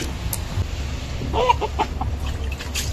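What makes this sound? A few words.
chicken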